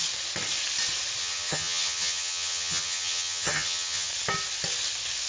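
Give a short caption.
Diced onions sizzling in a hot pan, with a slotted metal spatula stirring and scraping, giving many sharp clicks of metal on the pan.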